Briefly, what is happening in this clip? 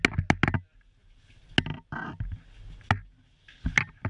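Scattered sharp clacks and knocks of skis and hard ski boots bumping together in a crowded elevator, over faint chatter.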